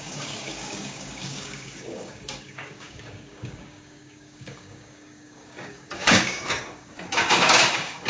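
Water running from a kitchen tap into the sink as hands are washed, with louder gushes and splashing in the last three seconds before it stops.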